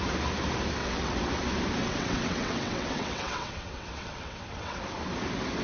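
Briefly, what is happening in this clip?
Automatic gantry car wash running over a car: a steady rush of water spray.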